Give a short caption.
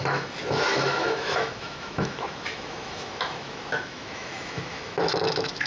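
Metal parts of an airsoft M4 gas blowback rifle's front sight and barrel, with a small wooden block, handled by hand.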